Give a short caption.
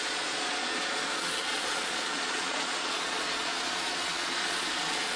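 iRobot Roomba 565 robot vacuum running steadily on a wooden floor, its suction motor and brushes making an even hiss.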